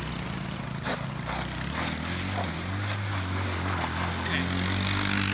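Small gas-powered utility vehicle (UTV) engine running loud and revving up as it climbs over a snowbank, with a couple of knocks about half a second in.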